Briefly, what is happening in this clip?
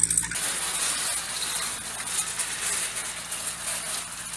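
Vintage farm tractor engine running steadily while pulling a disc harrow.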